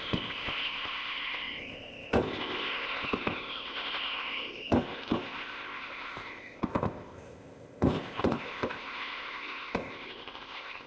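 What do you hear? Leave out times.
Fireworks display.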